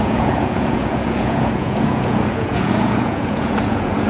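Boat engine running steadily while the boat is under way: a constant low drone with an even hiss of wind and water over it.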